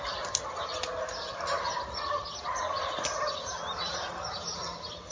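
A continuous overlapping chatter of many animal calls, with scattered sharp high clicks.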